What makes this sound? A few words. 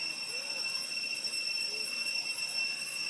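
whine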